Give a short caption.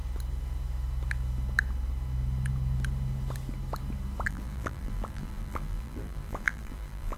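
Close-miked mouth sounds.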